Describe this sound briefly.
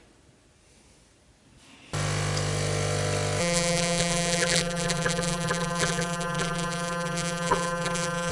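Espresso machine's pump humming steadily while coffee streams from both spouts into a cup.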